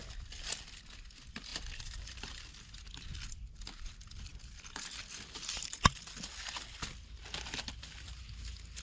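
Dry grass stems and dead leaves rustling and crackling as a hand pushes through them among wild phak wan shoots. There is one sharp snap about five and a half seconds in.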